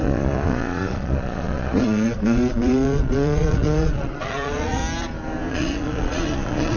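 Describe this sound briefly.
Dirt bike engine revving up and down through the gears while riding, its pitch repeatedly rising and falling, with another motor running alongside.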